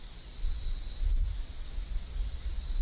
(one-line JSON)
{"title": "奇美村, Rueisuei Township - Birds singing", "date": "2014-10-09 14:17:00", "description": "Birds singing, Traffic Sound, In the side of the road", "latitude": "23.50", "longitude": "121.41", "altitude": "162", "timezone": "Asia/Taipei"}